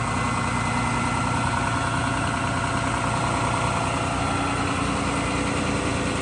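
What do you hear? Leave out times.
John Deere 290G excavator's diesel engine idling steadily, heard at its open pump compartment, with a steady high whine over the engine note.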